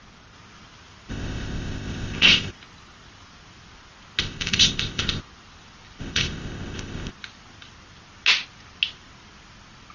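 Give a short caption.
Sharp clicks of small plastic puzzle pieces being handled and fitted together on a wooden worktop.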